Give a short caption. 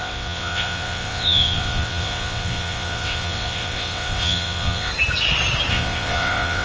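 Canada geese honking several times.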